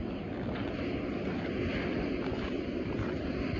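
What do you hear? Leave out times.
Wind buffeting the microphone: a steady low rushing with gusty thumps.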